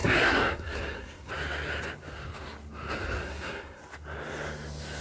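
A person breathing hard close to the microphone, with rough, raspy breaths about once a second; the loudest comes a little under half a second in. This is typical of the laboured breathing of someone running.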